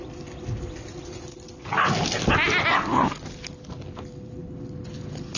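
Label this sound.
puppy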